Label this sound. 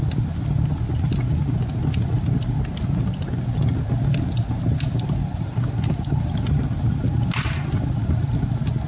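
fire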